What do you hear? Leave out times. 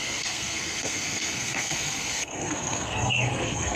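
Potato slices deep-frying in hot oil in an aluminium pot over a wood fire: a steady sizzling hiss with scattered crackles and pops.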